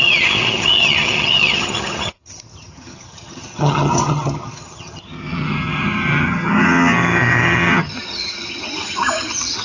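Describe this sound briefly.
A cow mooing.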